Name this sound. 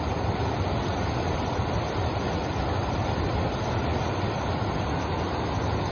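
ambient noise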